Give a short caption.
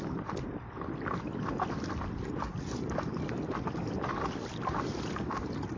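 Wind rumbling on the microphone and water splashing and lapping against the nose of a moving paddle board, a steady rush with many small irregular splashes.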